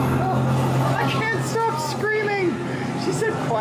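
Unintelligible voices, drawn-out and gliding in pitch, over a steady low droning hum.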